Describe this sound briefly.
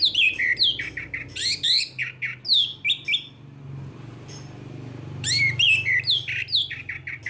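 Orange-headed thrush (anis merah) singing.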